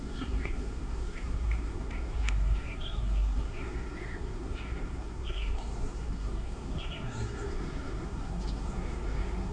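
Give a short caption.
Small birds chirping and calling repeatedly over a low steady rumble.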